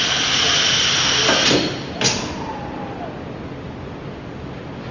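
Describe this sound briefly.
Vacuum generator of a box-gripping vacuum lifter running while it holds a box: a loud, steady hiss with a high whine.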